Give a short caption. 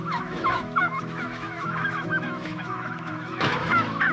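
A flock of turkeys calling.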